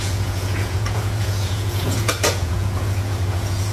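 A metal ladle clinking and scraping against a stainless steel cooking pot a few times while food is served, over a steady low hum.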